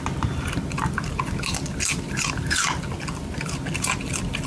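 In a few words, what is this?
dog chewing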